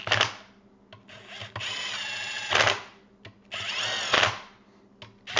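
Cordless drill with a 12 mm socket spinning fasteners onto a Briggs & Stratton Vanguard V-twin's cylinder in four short runs, each a motor whine that ends in a brief loud burst. The fasteners are being run down only to start the threads, not to tighten them.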